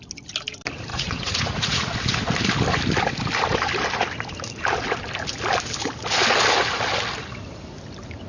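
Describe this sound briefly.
Small fish and shrimp splashing in a shallow metal basin of water, with dripping and sloshing.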